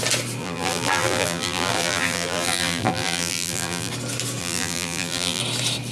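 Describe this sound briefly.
Papers and receipts rustling and clicking as they are sorted into a plastic storage box.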